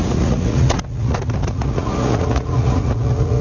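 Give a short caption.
Mazda Miata race car's naturally aspirated high-compression 2.0-litre four-cylinder with individual throttles, heard from inside the cabin, pulling hard on track with its pitch climbing through the revs.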